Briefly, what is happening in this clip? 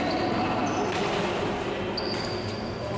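Badminton play on a sports-hall court: sharp racket-on-shuttlecock hits, footfalls and short shoe squeaks on the court floor, with voices in the background, echoing in the large hall.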